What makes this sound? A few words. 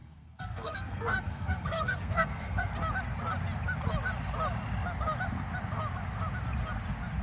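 goose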